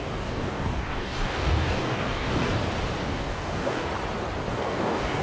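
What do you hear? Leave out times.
Surf washing onto a sandy beach, a steady rush that swells and eases gently, with wind rumbling on the microphone.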